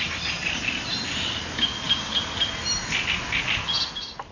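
Small birds chirping and singing in many short notes at varied pitches, over a faint steady background, until the sound cuts off near the end.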